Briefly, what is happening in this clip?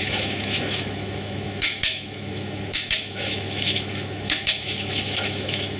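Torque wrench on a spark plug socket tightening a spark plug to 30 Nm.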